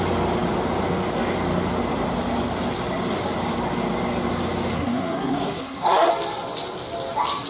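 Tri-Rail diesel-electric locomotive running with a steady engine drone as it pulls out of the station, in the rain. About six seconds in, a short train horn blast sounds, followed by a fainter second note.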